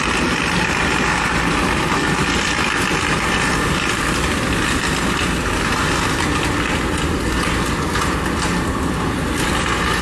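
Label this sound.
wind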